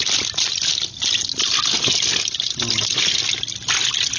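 Water splashing and sloshing in irregular bursts in a plastic tub, as a hand stirs among live snakeskin gourami.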